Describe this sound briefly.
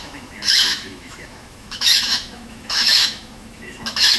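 Young hand-reared lovebird chicks calling from the cage.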